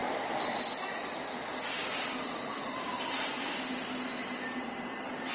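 Bombardier S8 Stock Metropolitan line train braking to a stop at the platform: a high squeal from the wheels and brakes over a whine that falls in pitch as the train slows, with three short hisses and a steady low hum once it is nearly stopped.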